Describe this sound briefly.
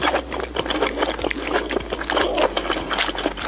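Close-miked eating of king crab legs coated in thick cream sauce: continuous chewing and biting, a dense run of small mouth clicks and smacks.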